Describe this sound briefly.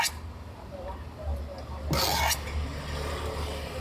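Metal spoon clinking and scraping against a stainless steel bowl as chutney and masala are spooned in, in a few short clusters. A steady low hum runs underneath.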